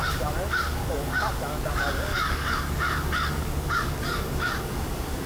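A bird calling outdoors in a run of about a dozen short calls, roughly two or three a second, stopping near the end.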